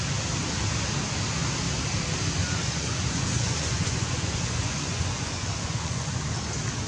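Steady outdoor background noise: an even rushing hiss over a heavy low rumble, with no distinct animal calls or knocks.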